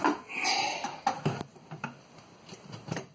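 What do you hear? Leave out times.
Steel scraper blade clicking and scraping as it is worked under the edge of a chipboard benchtop against the metal oven trim.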